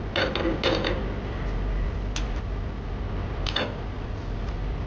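Stainless-steel pan knocking and clinking against a gas stove's metal grate as it is shifted: a few sharp metallic knocks with short ringing, a cluster about half a second to a second in, one more around two seconds in and a double knock near four seconds.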